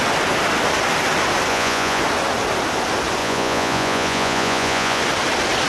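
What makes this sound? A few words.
noise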